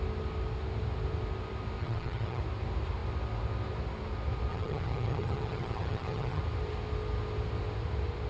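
Seibu 2000 series electric train running at a steady speed, heard from inside the car: a continuous rumble of wheels on rail with a faint, even hum.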